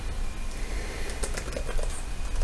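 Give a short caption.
A few scattered light clicks and taps on a laptop's keys or trackpad, over a low steady room hum.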